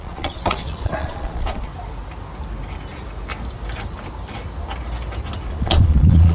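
Insulation resistance tester beeping: four short, high beeps about two seconds apart while it tests the dishwasher wiring for a short to earth. Faint handling clicks and knocks come with it, and a low rumble near the end.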